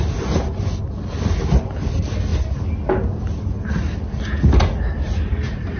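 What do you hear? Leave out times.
Laundry rustling and rubbing as clothes are pushed by hand into the drum of a 1953 Westinghouse front-loading washing machine.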